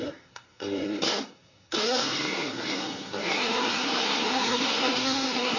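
Small stainless-steel mixer-grinder jar grinding peanut paste with cocoa powder and sugar. The motor is pulsed briefly twice, then switched on: its whine rises as it spins up, runs steadily for a few seconds, and falls as it winds down near the end.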